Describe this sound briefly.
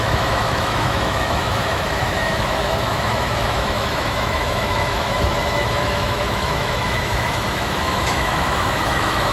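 RV slide-out's electric drive motor and gears running steadily as the slide-out room moves, with a faint steady whine.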